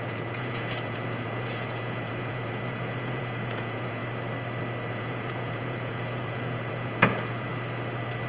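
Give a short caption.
Paint-roller and brush work inside a wooden boat hull.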